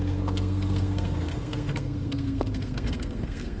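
Cab interior sound of a Cummins N14 diesel truck engine running, a steady low drone that drops away about two and a half seconds in, over scattered clicks and rattles of handling close to the microphone.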